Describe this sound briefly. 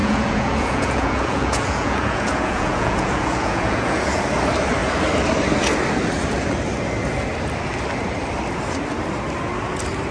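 Road traffic.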